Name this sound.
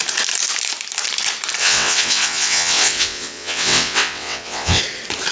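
booster pack wrapper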